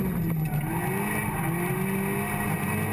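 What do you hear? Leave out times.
A 1990 Mazda Miata's 1.6-litre four-cylinder engine, heard from inside the cabin under hard driving. It is loud, and its revs climb and drop back again and again.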